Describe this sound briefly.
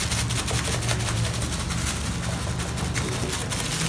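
Crumpled plastic shopping bag crinkling as it is dabbed repeatedly against a painted motorcycle fender.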